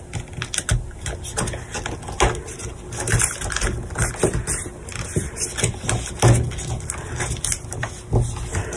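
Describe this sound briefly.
A sheet of paper being folded and creased by hand: quiet, irregular crinkles and small taps.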